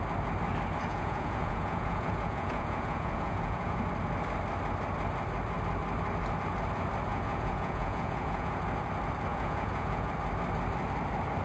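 Charter fishing boat's engine running steadily, a constant low hum under an even rush of noise.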